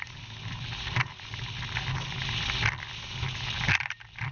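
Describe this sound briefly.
Bass boat running fast through rough, choppy water. The hull strikes the waves with repeated, irregular thumps and splashes over a steady low rumble of engine and wind on the microphone.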